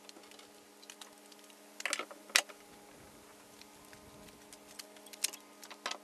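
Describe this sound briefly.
Bar clamps clicking and knocking against a plywood box as they are set and tightened, in scattered short clicks.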